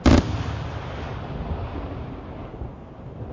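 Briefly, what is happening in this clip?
Aerial firework shells bursting in a display.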